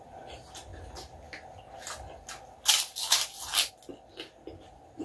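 Close-up chewing of crispy fried pork intestine (chicharon bituka): a run of small crunches, with a louder burst of crackling crunches about two and a half seconds in.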